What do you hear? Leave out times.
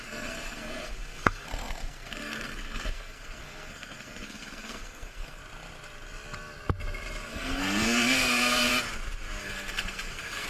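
Dirt bike engine running under way, heard close up from a helmet-mounted camera.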